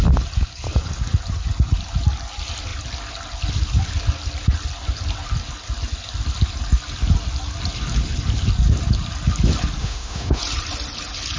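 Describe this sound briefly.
Water trickling steadily in a garden pond.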